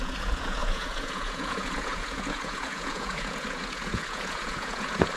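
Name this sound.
stream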